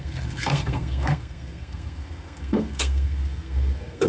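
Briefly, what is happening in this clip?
Saucepan of fish broth with tomato, onion and ginger simmering on an electric coil stove, bubbling with scattered sharp pops.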